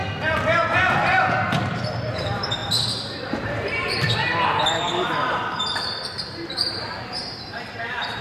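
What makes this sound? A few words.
scoreboard horn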